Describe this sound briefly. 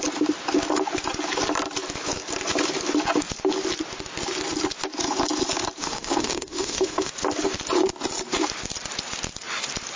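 Bristles of a flat polypropylene broom crackling and rustling under gloved hands as copper wire is threaded through them in rows to straighten the bent head, a dense run of small irregular clicks over a steady low hum.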